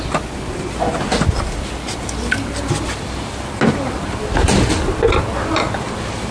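Scattered light clicks and knocks of hands working around a rubber air intake hose and plastic covers in a car engine bay. A sharp click about three and a half seconds in, as a metal socket is set down on a plastic cover, followed by a few more knocks.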